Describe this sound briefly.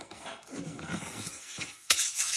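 Rubbing and scraping handling noise: soft rustles and a few low knocks.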